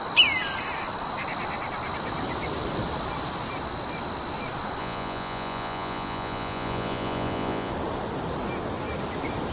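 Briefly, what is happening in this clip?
Outdoor nature ambience: a steady rushing noise like wind.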